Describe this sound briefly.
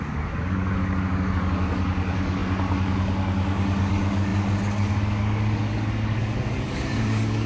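Turbocharged Mazda Miata (NB) four-cylinder engine under wide-open throttle.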